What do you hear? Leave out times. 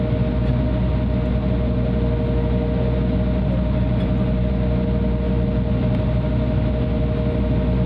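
Cabin noise of an Embraer 175 taxiing, its GE CF34 turbofans idling with a steady rumble and a steady tone.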